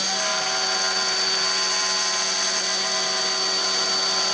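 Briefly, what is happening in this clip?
DeWalt DWP611 compact router running at about 9,900 rpm as the spindle of a hobby CNC machine, its 1/8-inch bit milling a white plastic sheet at a slow feed. Higher tones from the machine's axis drive motors start, stop and change pitch now and then as the cutter moves along its path.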